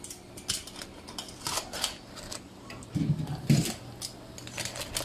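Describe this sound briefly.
Kitchen clatter: scattered clicks and knocks of cookware and utensils.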